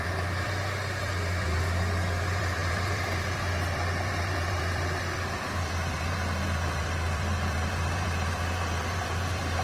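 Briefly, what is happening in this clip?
Mitsubishi BD2F bulldozer's diesel engine running steadily, a low, even engine note with little change in level.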